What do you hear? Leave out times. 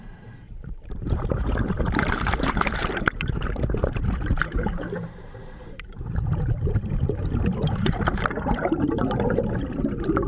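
A scuba diver's exhaled bubbles rush and gurgle past the head in five long bursts, with short quieter breaks between breaths.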